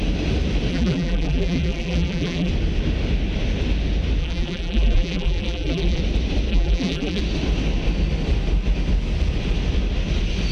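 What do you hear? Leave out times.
Freight train cars rolling steadily across a steel girder bridge: a continuous loud rumble and clatter of wheels on rail.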